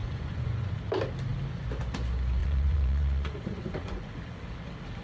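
Kitchen sounds at a wok on the stove: a steady low hum that swells for a second or so in the middle, with one loud sharp knock about a second in and a few fainter clicks later, as from a utensil against the pan.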